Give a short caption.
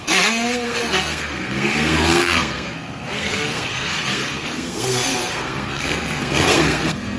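Dirt bike engines revving on a motocross track, their pitch climbing and dropping again and again.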